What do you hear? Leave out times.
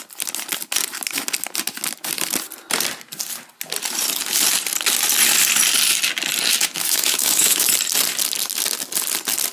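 Thin plastic LEGO polybag crinkling and crackling as it is handled and opened by hand.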